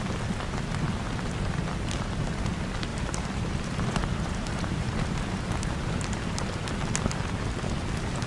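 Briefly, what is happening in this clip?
Steady rain blended with a crackling fireplace: an even hiss of rain with scattered sharp crackles and pops at irregular intervals.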